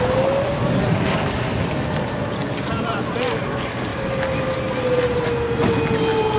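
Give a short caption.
Outdoor tornado warning siren wailing.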